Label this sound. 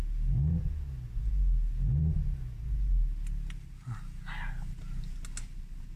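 car engine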